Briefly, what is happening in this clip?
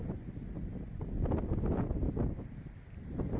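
Wind buffeting the camera's microphone in strong, uneven gusts.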